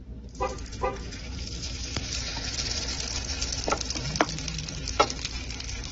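Fermented dosa batter sizzling on a hot ridged grill plate as it is spooned on. The sizzle starts about half a second in and runs on, with a few light clinks and scrapes of the metal spoon on the ceramic bowl.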